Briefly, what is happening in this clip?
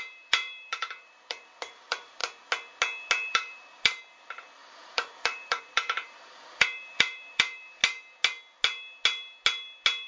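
Hand hammer striking red-hot steel on an anvil, forging a tomahawk head from an old horseshoe rasp.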